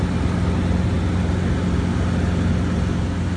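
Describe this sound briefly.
Robinson R22 helicopter in flight, heard from inside the cabin: a loud, steady drone of engine and rotor.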